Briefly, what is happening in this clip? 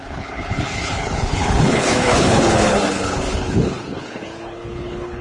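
Giant-scale radio-controlled P-51 Mustang's 35 cc Moki M210 engine and propeller opening up for the take-off.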